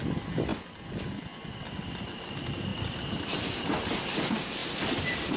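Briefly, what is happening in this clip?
London Overground electric train running slowly past at close range, its wheels clicking over the rail joints beneath a low rumble.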